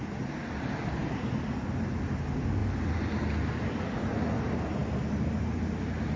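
Low, steady vehicle rumble that swells a little toward the middle and eases slightly near the end.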